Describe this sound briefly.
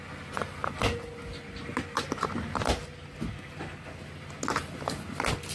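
AA batteries being handled and pressed into the plastic battery compartment of a Furby toy: an irregular string of sharp clicks and taps.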